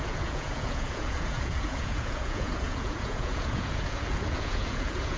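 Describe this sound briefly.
Small mountain-stream waterfall pouring into a rock pool: steady rushing and splashing water.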